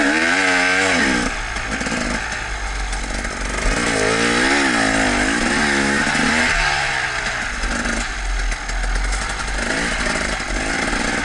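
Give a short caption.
KTM dirt bike engine being ridden off-road, its pitch rising and falling over and over as the throttle is opened and closed.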